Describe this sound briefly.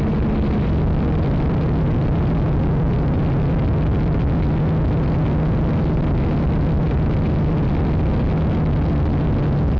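Syma X5C quadcopter's four small motors and propellers whining loudly right at its own onboard camera's microphone, the whine shifting in pitch as the drone manoeuvres.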